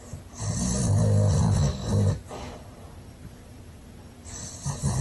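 Boston terrier snoring: two long, low snores, one starting about half a second in and the next near the end.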